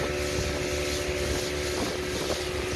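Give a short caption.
Small motorboat's engine running at a steady cruising drone, with wind buffeting the microphone.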